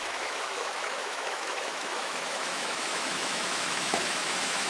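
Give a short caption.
Rushing river water cascading over rocks, a steady full hiss.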